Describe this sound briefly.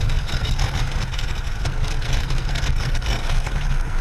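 Honda Gold Wing GL1800 flat-six touring motorcycle cruising at steady highway speed: a constant deep rumble of wind buffeting the handlebar-mounted microphone, mixed with engine and road noise, with no changes in speed.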